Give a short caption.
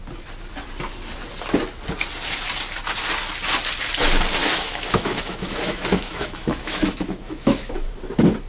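Handling noises at a desk: scattered sharp clicks and taps.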